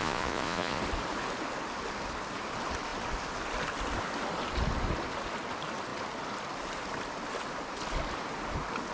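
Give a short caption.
Rushing water of small class I river rapids, splashing around the kayak's bow.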